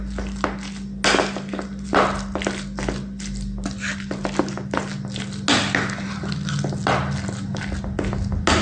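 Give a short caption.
Spoon stirring a thick corn-fritter batter of sweet corn kernels and flour in a ceramic bowl: wet squelching with irregular clicks and knocks of the spoon against the bowl.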